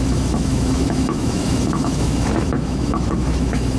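Irregular light clicks and small knocks of gear being handled, a few a second, over a steady low hum.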